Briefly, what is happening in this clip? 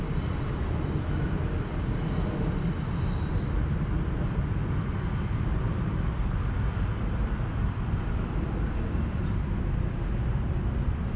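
Steady low rumble of vehicle traffic, with faint high whining tones during the first two-thirds.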